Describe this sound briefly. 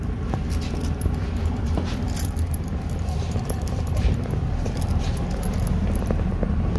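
Keys jingling in short, irregular clinks as the person carrying them walks, over a steady low hum.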